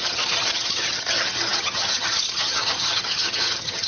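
Inflated gray 160 latex modelling balloons rubbing against one another as the bubbles are twisted and locked together, a steady, dense rubbing noise.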